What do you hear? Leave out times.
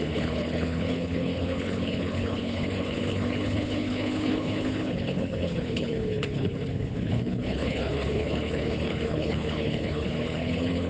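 Hobby stock race car's engine heard from inside the cockpit, running hard on a dirt oval.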